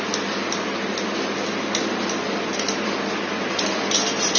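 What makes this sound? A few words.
pastry cutter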